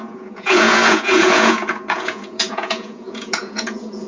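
Sewing machine stitching a blouse's shoulder seam in three short runs over the first couple of seconds, followed by a few light clicks and taps.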